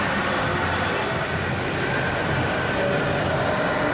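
Steady background rumble and hum, with a faint, indistinct murmur of voices.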